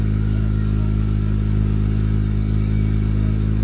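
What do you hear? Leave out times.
2016 Honda NSX's twin-turbo V6 idling steadily, an even low drone.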